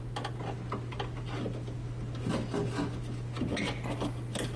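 Flat blade screwdriver prying at the plastic clips that hold the window glass to the window regulator inside a car door: light scraping and several small clicks, the sharpest in the second half.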